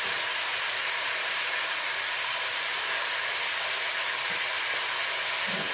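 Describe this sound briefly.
Slices of beef sizzling steadily in hot lard in a frying pan.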